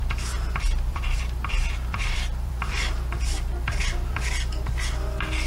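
A paintbrush scrubbing and dabbing paint on a stretched canvas, working white and grey together into a lighter grey. The strokes are faint, brushy and rhythmic, about three a second.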